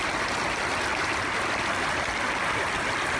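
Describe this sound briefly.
Shallow water running steadily over stones and gravel where a stream meets a lake's edge.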